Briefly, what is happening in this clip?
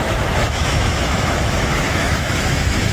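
Ocean surf with wind buffeting the microphone, a steady rushing noise heaviest in the low end.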